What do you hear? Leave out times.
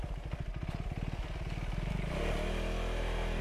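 KTM 390 Adventure's single-cylinder engine running under way.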